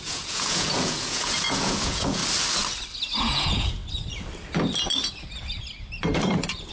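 Rubbish being handled in a dumpster: bags rustling for a few seconds, then glass bottles and other items knocking with several dull thuds.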